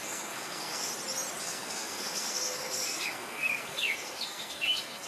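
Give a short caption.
Wild forest ambience: scattered short bird chirps over a steady hiss.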